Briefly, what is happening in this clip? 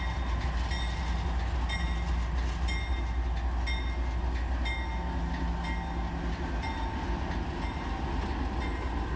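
Union Pacific GE AC6044CW and EMD SD70M diesel locomotives passing close by under power as they pull a double-stack container train away from a stop: a deep, steady engine rumble with a few sustained tones. In the later part, the clicks of wheels over rail joints come through as the loaded stack cars roll by.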